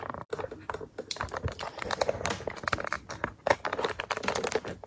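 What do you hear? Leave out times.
Rapid, irregular clicks and small knocks with some rustling: handling noise from a phone camera and its wobbly mount being turned and adjusted.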